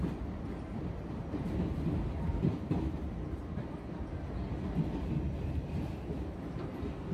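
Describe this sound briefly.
New York City subway B train running through a tunnel, heard from inside the car: a steady rumble of the wheels and running gear, with repeated clicks of the wheels passing over rail joints.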